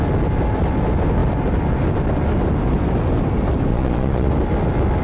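Steady, loud rush of wind and road noise while riding in a moving vehicle on the road.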